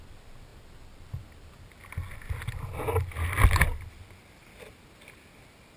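Handling noise on a small camera's microphone: rustling and bumping as the camera is held and set down on grass, loudest just before it comes to rest about four seconds in. It then goes near silent, with one faint tick.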